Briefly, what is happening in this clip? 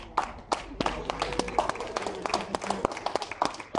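A small group of onlookers clapping, a spell of dense, irregular claps, with voices mixed in.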